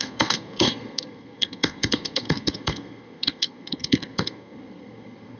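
Typing on a computer keyboard: a run of irregular keystroke clicks that stops about a second before the end.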